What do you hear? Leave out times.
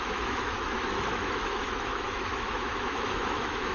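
Shallow river running fast over a stony bed, a steady, even rush of water that does not let up.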